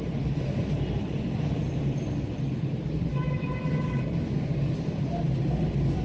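A steady low mechanical hum and rumble runs unchanged throughout.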